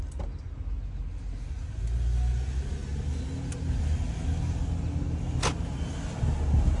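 Car cabin noise while driving: a low road and engine rumble that gets louder about two seconds in as the car picks up speed, with a few short clicks.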